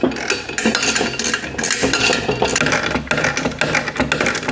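Ratcheting wrench clicking in quick, uneven runs as it snugs the nuts onto carriage bolts on a steel compressor bracket, with light metal clinks of the tool against the bracket.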